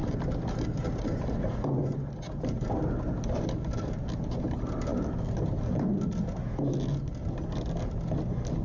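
Close handling noise of a wire nut (marrette) being twisted by hand onto four bundled ground wires: irregular scrapes, rustles and small clicks over a steady low rumble.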